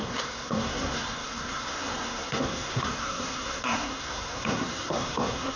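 Ground pork and onion sizzling in a metal wok while a wooden spatula stirs them, the spatula scraping and knocking against the pan about ten times at uneven intervals.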